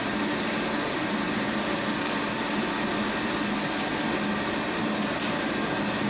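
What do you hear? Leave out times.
Steady hum of workshop machinery: a constant low drone with a hiss over it, unchanging throughout, with a couple of faint clicks.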